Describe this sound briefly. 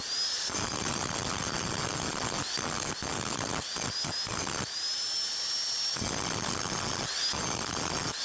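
Electric angle grinder with an abrasive cut-off disc cutting a steel knife blank. It gives a continuous loud grinding noise over a high whine, and the whine repeatedly dips and climbs back as the disc bites into the steel and eases off.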